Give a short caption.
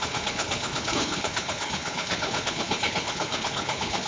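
Heavy diesel machinery running with a fast, even clatter.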